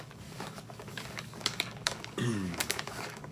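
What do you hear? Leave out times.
A plastic snack pouch crinkling as it is handled by hand: a run of crisp crinkles and clicks.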